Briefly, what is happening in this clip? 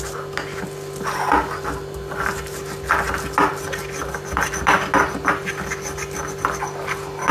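Metal spoon stirring and scraping a thick honey-and-coffee paste in a glass bowl, with clinks of the spoon against the glass.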